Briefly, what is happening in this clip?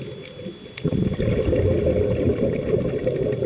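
Scuba diver's regulator heard underwater.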